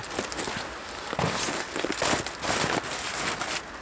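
Flattened cardboard sheets being handled and laid down on a compost heap: irregular rustling, scraping and crinkling with soft knocks.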